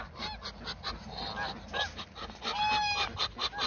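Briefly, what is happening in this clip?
Flock of domestic geese honking repeatedly, many calls overlapping, with a few louder drawn-out honks standing out.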